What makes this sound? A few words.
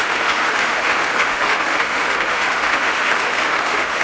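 applause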